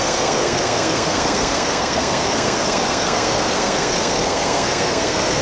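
Mascletà firecracker barrage: firecrackers going off so fast that they merge into one loud, unbroken rush of noise, with no gaps between the bangs.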